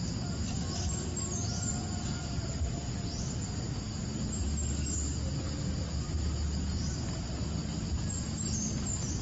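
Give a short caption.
Steady outdoor chorus of insects.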